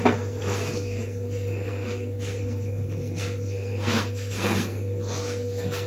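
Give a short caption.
Newfoundland dog panting in first-stage labour, the steady panting of a dam in labour before whelping.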